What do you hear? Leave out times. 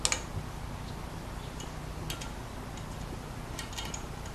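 A few scattered light clicks and ticks as the direct-drive motor's stator and its copper winding wire are handled by hand, over a faint steady hum.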